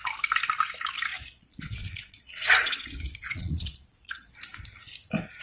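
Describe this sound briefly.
Hands rubbing and squeezing raw mutton pieces in water in a steel bowl: irregular splashing and dripping.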